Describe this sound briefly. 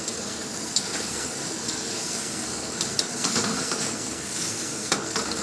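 Fried rice sizzling in a wok over a gas burner as it is stirred and tossed with a metal spatula. The spatula knocks sharply against the pan several times.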